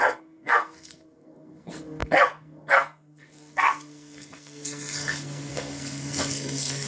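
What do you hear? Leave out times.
A corgi barks in short bursts.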